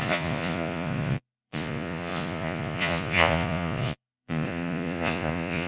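Stainless-steel tongs clicking and clinking against metal wire racks and sheet pans as grilled steaks are moved: a few sharp clinks, two in quick succession near the middle, over a steady mechanical hum. The sound drops out briefly twice.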